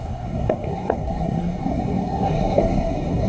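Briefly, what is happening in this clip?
Skateboard wheels rolling over concrete.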